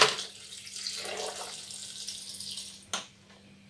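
Water poured into a blender jar packed with fruit chunks: a splashy start, then a steady pour that tapers off over about three seconds, followed by a short knock.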